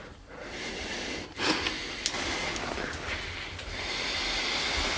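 Soft, close breathing of two people face to face, with a quick breath in about one and a half seconds in, going into a kiss in the second half.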